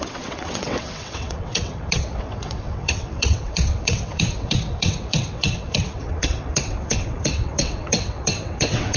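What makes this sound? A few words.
hammer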